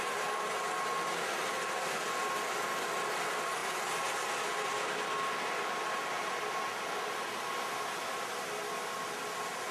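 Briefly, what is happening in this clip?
Lionel O-gauge F3 diesel model train running: a steady mechanical hum of the motors and wheels on the track with a thin high whine, blended with the locomotive's onboard diesel engine sound.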